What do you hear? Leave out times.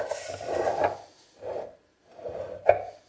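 Angle grinder cutting into a clamped steel ballscrew.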